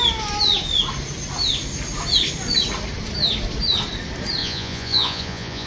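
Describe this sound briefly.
Chickens calling in the background.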